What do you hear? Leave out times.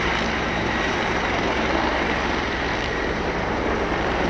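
A fire brigade helicopter running on the ground before liftoff: steady turbine engine and rotor noise, with a faint steady high whine over it.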